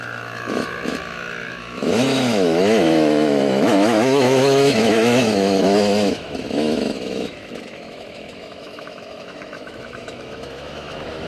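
Motocross bike engine heard from on board, revving hard with its pitch rising and falling quickly as the throttle is worked for about four seconds, then dropping to a quieter steady run.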